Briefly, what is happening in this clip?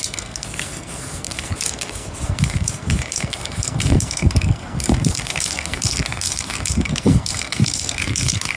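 Aerosol spray-paint cans hissing in long sprays, with sharp metallic clinks and knocks as cans are handled and set down.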